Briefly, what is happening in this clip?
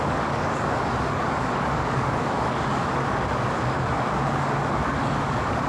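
Steady residential street ambience: a low hum under even background noise, with a few faint, short bird chirps scattered through it.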